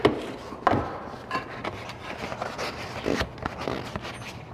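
Tin snips cutting through a piece of chipboard, with a few crisp snips in the first second. The cardboard then rubs and scrapes as it is handled, with one more snip or tap near the end.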